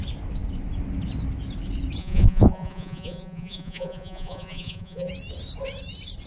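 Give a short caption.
A flock of Eurasian siskins twittering in quick, high chirps throughout, with wing flutters as birds land and take off.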